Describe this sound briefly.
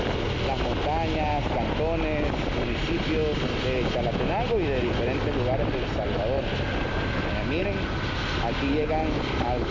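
Steady rush of wind on a motorcycle rider's microphone with the motorcycle's engine running at road speed, and a man's voice talking over it in snatches.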